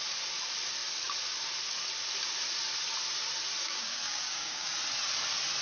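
Minced beef and chopped vegetables frying in a pan, a steady sizzle with a few light crackles.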